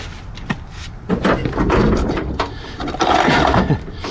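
Tools and gear being handled: scattered clicks and knocks, with two louder stretches of scraping and rustling about a second and a half and three and a half seconds in.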